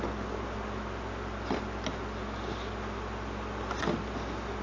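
A steady low hum, with a few faint brief clicks and rubs as fingertips press a vinyl graphics decal down onto a plastic RC truck body.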